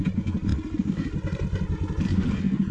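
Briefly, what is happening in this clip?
A small single-cylinder four-stroke engine runs with its pitch rising and falling as it is revved up and down.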